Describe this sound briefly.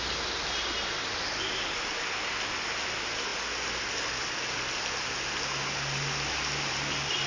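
Heavy summer rain pouring onto a flooded street, a loud, steady hiss of rain and running water. Now and then a car drives through the floodwater, its engine heard low under the rain.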